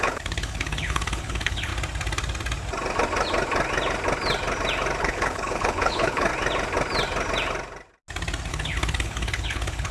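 Tractor diesel engine running with a steady low chugging. It cuts out abruptly about eight seconds in and starts again a moment later.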